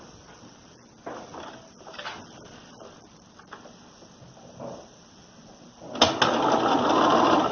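A few faint handling sounds, then a little over five and a half seconds in, a Bernina domestic sewing machine starts up and runs steadily, stitching a registration line through the paper foundation and fabric.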